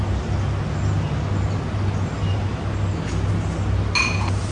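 A steady low hum with one short ringing clink of glass about four seconds in.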